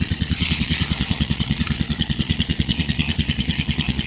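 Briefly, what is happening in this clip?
Diesel engine of a Belarus 510 tractor idling with a steady, even pulsing beat.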